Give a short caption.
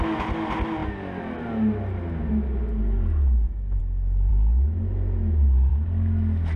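BMW E46 328i's 2.8-litre straight-six running through its exhaust, heard close at the rear of the car.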